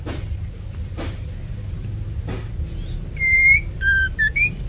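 White-rumped shama whistling a short phrase about two-thirds of the way through: a few thin high chirps, one held clear whistle, a lower note, then a short rising one.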